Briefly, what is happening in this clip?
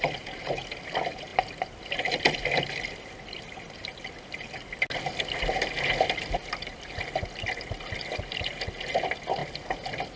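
Water splashing and trickling around a racing canoe as it is paddled: irregular splashes of paddle blades entering and leaving the water over a steady wash along the hull.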